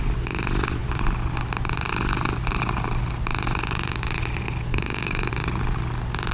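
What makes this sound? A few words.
cat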